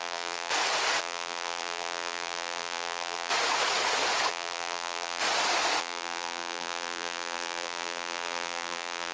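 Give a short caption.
Water from a burst old wooden water main gushing steadily out of the ground and rushing down a dug trench.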